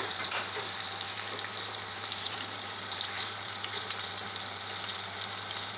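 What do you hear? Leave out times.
Minced-meat shami kebab patties sizzling steadily as they shallow-fry in hot oil in a frying pan.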